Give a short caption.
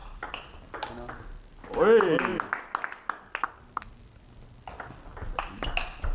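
Table tennis ball clicking off bats and table in a rally.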